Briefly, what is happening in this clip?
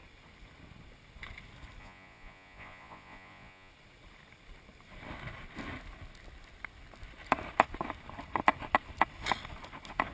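River current runs low and steady while a hooked fish is played on a fly rod.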